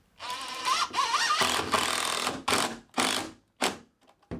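Cordless impact driver driving a screw into a door jamb, running for about three seconds with its pitch wavering as the trigger is worked, then two short bursts near the end as the screw is set.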